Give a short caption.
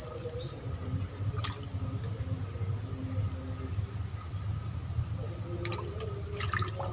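Steady high-pitched insect chorus of crickets trilling without a break.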